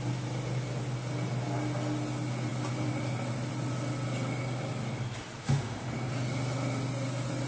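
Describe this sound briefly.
Electromagnetic straight-knife grinding machine running: a steady motor hum with an even grinding hiss as the grinding head travels along a long blade.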